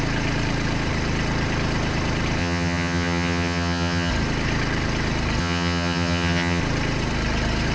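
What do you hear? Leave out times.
Kubota LX2610 compact tractor's three-cylinder diesel engine running steadily, its note shifting now and then.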